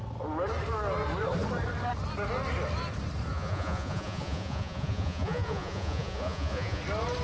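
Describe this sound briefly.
Indistinct voices talking over a steady low engine rumble from vehicles in a drag-strip pit area.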